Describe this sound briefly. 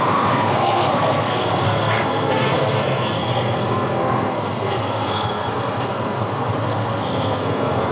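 Heavy city traffic at a standstill.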